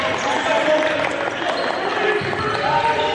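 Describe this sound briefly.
Basketball being dribbled on a hardwood gym floor, with short sneaker squeaks from players cutting and shuffling, in a large echoing gym.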